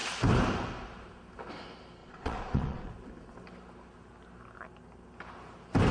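Three loud, sharp snaps and thuds of a karate kata: the gi cracking and bare feet stamping on a wooden floor, each ringing out in the hall's echo. One comes right at the start, one about two seconds in, and the loudest about five and a half seconds in.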